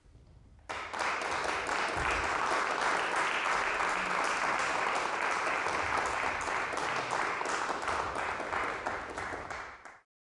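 Audience applauding, starting abruptly about half a second in and cutting off suddenly near the end.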